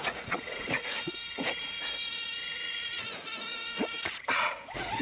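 Mosquito whining close by, a high buzz that wavers slightly in pitch, cut off about four seconds in by a short loud swat.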